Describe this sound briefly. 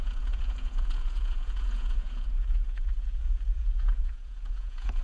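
Wind rumbling on a GoPro's microphone as the Intense Tracer mountain bike rolls fast down a rocky dirt trail, tyres running over loose stones.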